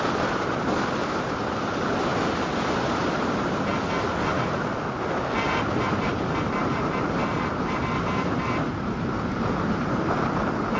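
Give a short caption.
Steady road and wind noise of a moving car.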